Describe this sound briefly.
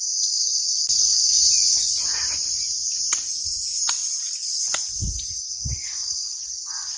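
Steady, high-pitched chorus of insects shrilling without a break.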